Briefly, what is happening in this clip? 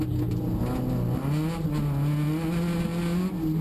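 Rally car engine heard from inside the cockpit, driven hard on a special stage.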